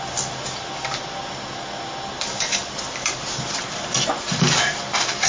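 Light clicks and taps of a laptop motherboard and small tools being handled on a rubber work mat: one sharp click at the start, then scattered lighter taps that bunch up in the last two seconds.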